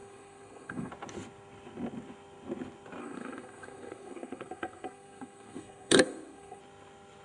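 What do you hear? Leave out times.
Light clicks and rustles over a steady electrical hum.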